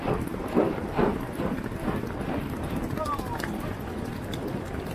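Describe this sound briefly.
Racehorse galloping on turf, its hoofbeats under steady wind noise on the jockey's camera microphone.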